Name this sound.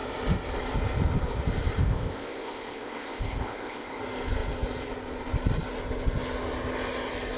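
hovercraft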